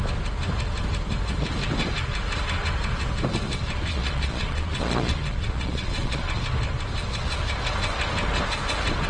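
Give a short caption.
Loud, steady wind rumble on the camera microphone of a Stromer ST2 speed e-bike riding at about 45 km/h, with a few short knocks scattered through.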